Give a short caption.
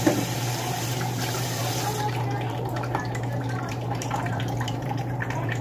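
Kitchen tap running steadily into a sink while dishes are washed and rinsed, with occasional sharp knocks and clinks of plates and plastic bowls. A steady low hum runs underneath.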